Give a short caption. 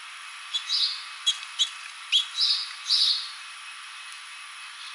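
House finches chirping.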